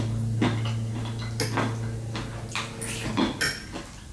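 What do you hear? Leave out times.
A metal fork clinking and scraping on a plate in a series of sharp clicks, along with chewing.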